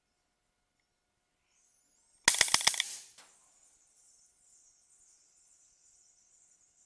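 Air Arms LCS SK-19 .22 PCP air rifle firing a rapid full-auto burst of about five shots in roughly half a second, with a short ringing tail.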